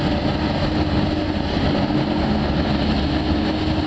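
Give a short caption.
Griffon 12000TD hovercraft's engines and twin ducted propellers running steadily while it hovers on its cushion on the pad, a loud, even drone with a steady hum under it.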